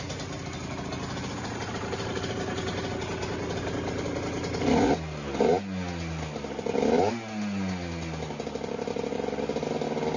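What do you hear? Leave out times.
Aprilia RS 125's two-stroke single-cylinder engine idling.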